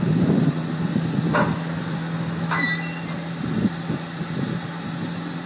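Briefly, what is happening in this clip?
Robert Stephenson & Hawthorns M4 4-6-2 steam locomotive standing in steam, giving a steady low hum.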